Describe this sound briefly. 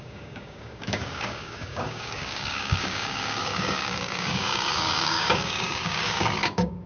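Handling of a countertop oven.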